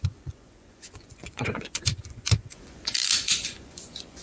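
Ratcheting crimping tool clicking as its handles are squeezed to crimp an insulated spade connector onto a heater-mat wire: a series of sharp separate clicks, then a louder, longer rasp about three seconds in.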